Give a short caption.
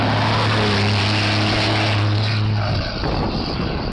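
1998 Dodge pickup's 12-valve Cummins diesel running hard at steady revs as the truck drives past, with a loud rush of tire and air noise swelling as it goes by.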